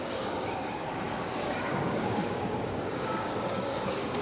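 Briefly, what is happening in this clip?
Steady rushing noise of a busy skating rink, with faint children's voices and calls in the background.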